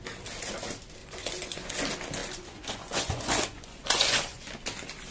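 Brown kraft packing paper crinkling and rustling as it is handled in a cardboard box, in irregular bursts, loudest about four seconds in.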